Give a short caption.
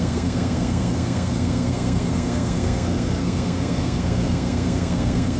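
Oxy-acetylene brazing torch flame hissing steadily on a copper line at the compressor, over a steady low mechanical hum from running refrigeration machinery.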